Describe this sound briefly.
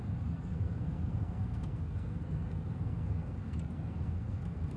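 Cabin noise of an Airbus A321 rolling out on the runway after landing, its ground spoilers raised: a loud steady rumble from the wheels and engines.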